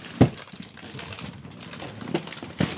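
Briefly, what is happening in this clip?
The plastic wrapping of a large pack of rock wool insulation rustles and crinkles as the pack is lifted down and carried.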